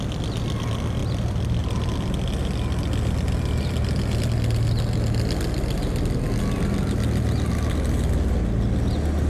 Willy-Brandt-Platz, Erfurt, Deutschland - Erfurt Main Station Forecourt 2
*Recording in AB Stereophony.
Evolving day`s activity: Scattered whispers, approaching trolley wheels on paved floor, people, speeding bus and tram engines and bike freewheeling, subtle birds, drones of cargo engine at close range.
The space is wide and feels wide. It is the main arrival and transit point in Thuringia`s capital city of Erfurt. Outdoor cafes can be found here.
Recording and monitoring gear: Zoom F4 Field Recorder, RODE M5 MP, Beyerdynamic DT 770 PRO/ DT 1990 PRO.
16 July 2020, 08:38